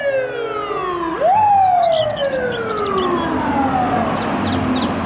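Fire truck siren sounding a long falling wail. About one and a half seconds in it jumps quickly back up in pitch and then falls slowly again.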